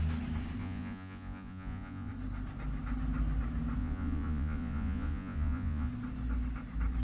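Golden retriever panting rapidly, about five pants a second, close to the microphone, over a steady low hum.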